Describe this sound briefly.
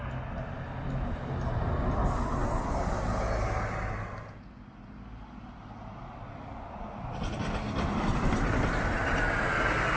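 Diesel city buses driving along a street.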